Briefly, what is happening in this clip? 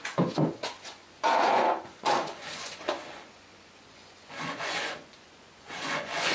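Hand plane strokes along the edge of a wooden board.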